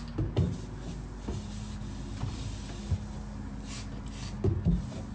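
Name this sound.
cloth wiping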